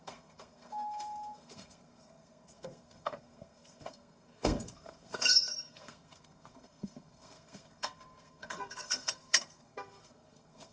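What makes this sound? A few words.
truck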